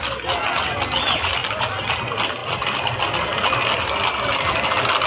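Hooves of many horses clattering on a paved street: a dense, irregular run of sharp clicks, with crowd voices faintly behind.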